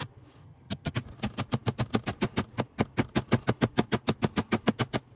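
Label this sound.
hand tool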